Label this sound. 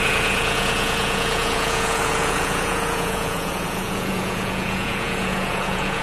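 tractor engine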